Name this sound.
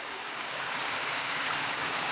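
waves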